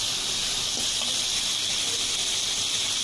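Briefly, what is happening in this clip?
Fish head frying down in a thick bubbling onion-garlic spice paste in a pan, a steady sizzling hiss, with a couple of faint taps of a metal spatula.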